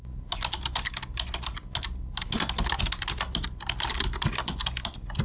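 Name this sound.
dominoes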